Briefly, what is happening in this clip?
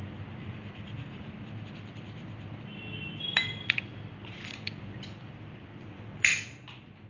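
Handling of craft things on a table while painting a small plastic bottle.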